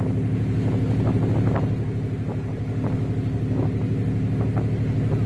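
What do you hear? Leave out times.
A boat's engine running steadily, a low even drone, over the rushing water of its wake.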